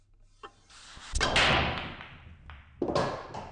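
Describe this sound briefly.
Power break on an English pool table: the cue drives the cue ball hard into the racked pack with a loud crack.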